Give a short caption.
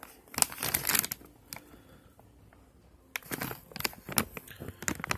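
Packaging of compressed towels crinkling and tearing as it is handled and opened.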